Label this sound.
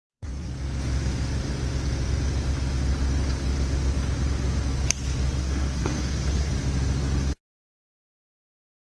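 golf club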